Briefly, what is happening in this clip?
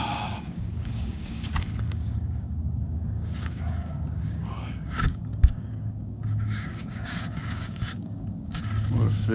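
Handling noises from a fish being unhooked in an aluminium boat: a few sharp knocks and patches of rustling over a steady low hum.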